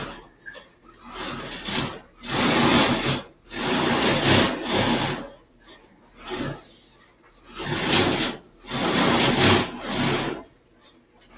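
A sheet of drawing paper on a stiff backing being handled and shifted close to the microphone: a series of rubbing, scraping noises, each from about half a second to nearly two seconds long, with short pauses between.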